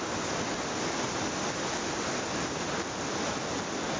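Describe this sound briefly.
Steady loud rush of wind noise on the onboard camera of a Bixler foam RC plane in flight.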